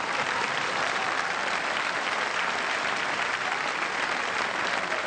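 Theatre audience applauding, a steady clatter of many hands clapping.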